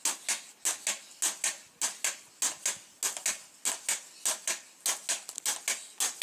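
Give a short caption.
Pogo stick bouncing steadily on brick paving.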